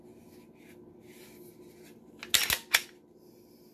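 Glock P80 pistol's slide pulled back and locked open: after some soft handling rustle, a quick run of sharp metallic clacks about two and a half seconds in, then one more click.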